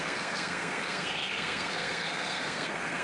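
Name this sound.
bird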